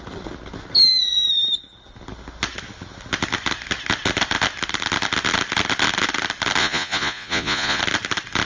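Ground fountain firework spraying sparks, crackling rapidly and densely from about two and a half seconds in. A short, loud high whistle sounds about half a second in.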